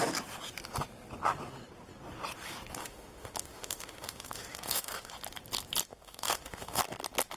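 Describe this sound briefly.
Trading cards handled and shuffled, with occasional single light clicks and taps.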